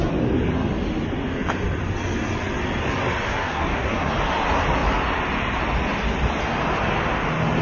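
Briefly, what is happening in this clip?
Road traffic.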